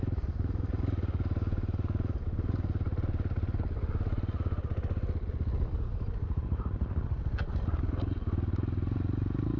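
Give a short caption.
A 125 cc single-cylinder four-stroke pit bike engine running steadily under way, heard close up from the rider's chest.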